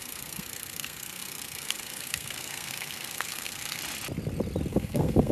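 Bicycle being ridden over grass: a steady tyre hiss with a few faint ticks, then, about four and a half seconds in, louder irregular rattling and buffeting as it goes over rougher ground.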